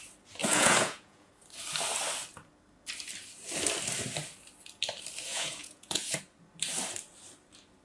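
Plastic sand moulds being picked up, slid and set down on a tabletop: a series of short rustling, scraping bursts with a few sharp clicks and brief pauses between.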